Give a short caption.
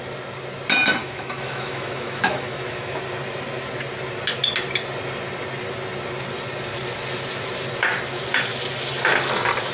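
Cooking in an All-Clad stainless steel pan on a gas stove: tongs click and clink against the pan, and melting butter sizzles faintly.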